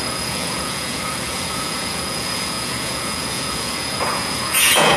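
Drum coffee roaster running mid-roast: a steady rumble and rush from the turning drum, burner and exhaust fan. About five seconds in, a short loud scrape-and-knock as the sample trier is worked at the roaster's front.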